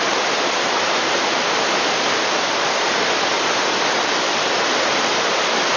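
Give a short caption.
Waterfall rushing down steep rock slabs into a pool: a loud, steady sound of white water, unchanging throughout.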